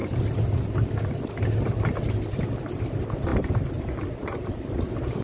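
Low, steady rumble of travelling along a concrete road, the noise of the ride and the air on the microphone, with a few faint ticks; it cuts off suddenly near the end.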